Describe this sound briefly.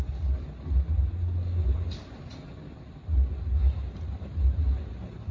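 Handling noise from unfolding a tripod stand: irregular low rumbling bumps.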